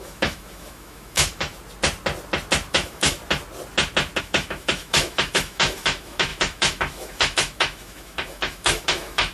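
Chalk writing on a chalkboard: quick runs of sharp taps and short scrapes as each character is stroked out, broken by brief pauses between characters.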